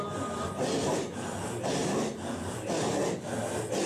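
A group of men performing hadra dhikr, chanting in unison with loud, forced rhythmic breaths, a harsh breathy pulse repeating evenly about two to three times a second.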